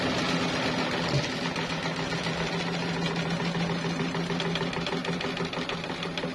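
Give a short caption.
Electric stand fan spinning a homemade solid disc fitted in place of its blades, running with a loud, fast rattle and whir.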